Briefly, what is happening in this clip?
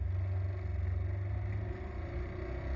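Side-by-side UTV engine heard from inside the open cab, driven with changing throttle.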